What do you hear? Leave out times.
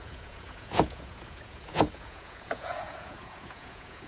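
Kitchen knife chopping fresh green onions and herbs on a wooden cutting board.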